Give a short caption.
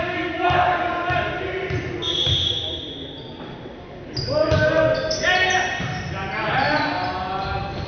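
Volleyball match in an echoing gym.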